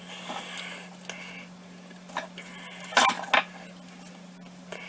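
Metal forks clinking and scraping as tender slow-cooked chicken breast is pulled off the bone on a paper plate: a few sharp clicks, the loudest about three seconds in.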